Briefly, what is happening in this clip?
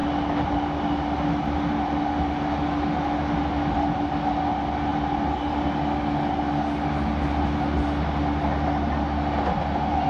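E231-series electric commuter train standing still, giving off a steady mechanical hum with one constant low tone and no change in pitch.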